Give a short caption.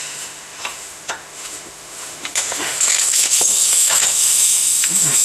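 Pneumatic impact wrench hammering as it spins out threadlocked brake caliper bracket bolts: a few short bursts.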